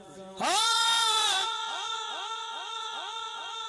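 A man's voice holding one long, loud sung note into a microphone, starting about half a second in, during a Punjabi naat recitation. The note trails off into a rapid series of fading repeats from a heavy echo effect on the sound system.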